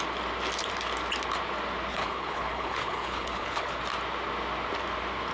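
Chewing a crunchy strawberry-coated biscuit stick, with small, scattered crisp cracks over a steady hiss of room noise.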